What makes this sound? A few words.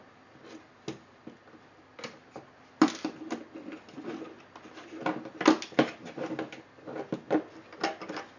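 electric screwdriver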